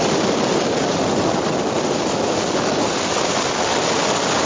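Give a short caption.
Motorboat under way: a steady engine hum under a loud rush of water along the hull and wind.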